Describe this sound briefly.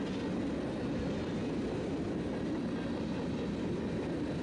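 Freight cars of a passing CSX train rolling by close to the track: a loud, steady rumble of steel wheels on the rails, with a faint high whine.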